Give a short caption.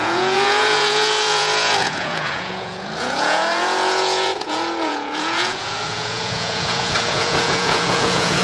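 Mast Motorsport LS7 V8 of a Nissan 200SX S13 drift car revving hard while drifting, its pitch rising and falling again and again, with tyres squealing.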